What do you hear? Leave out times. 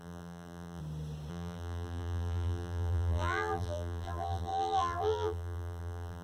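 A few short, high-pitched rising-and-falling vocal sounds.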